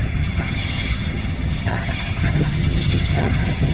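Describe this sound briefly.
Grapevine pruning machine running along a trellised row, lifting the wires and stripping off the canes: a steady mechanical drone with a constant low hum.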